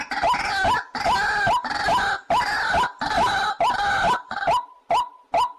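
White-breasted waterhens calling loudly: a harsh, noisy chorus over a run of repeated hooked notes, about two a second, which go on alone from about four and a half seconds in.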